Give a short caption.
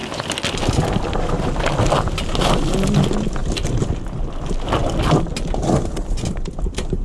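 Fat tyres of a homemade electric wheelchair built from two electric bikes rolling over loose rocks and gravel, with many sharp crunches, knocks and frame rattles.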